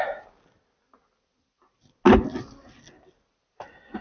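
A single short knock a little over two seconds in, otherwise almost nothing heard.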